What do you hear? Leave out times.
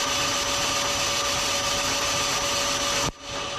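Turret lathe running steadily with a steady hum and whine while a twist drill bores the tapping-size hole for an M4 thread into small bar stock.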